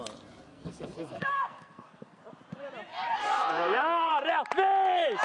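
Men shouting on a football pitch: loud, drawn-out yells that rise and fall in pitch, starting about three seconds in and lasting a couple of seconds, after quieter voices and a few sharp knocks.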